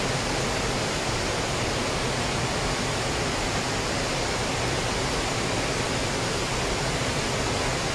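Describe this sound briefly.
The Falls of Clyde, a waterfall on the River Clyde running heavy with peat-brown water, giving a steady, unbroken rush of falling and churning water.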